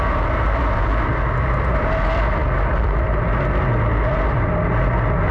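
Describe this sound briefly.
A 410 sprint car's V8 engine running at a fairly steady pitch, heard from inside the cockpit as the car runs on the dirt track.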